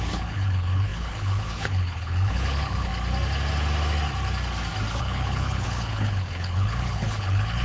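Pickup truck engine running under load while its stuck rear wheel turns in mud to drive a strapped-on plank under the tyre; the low engine note swells and drops repeatedly as the throttle is worked.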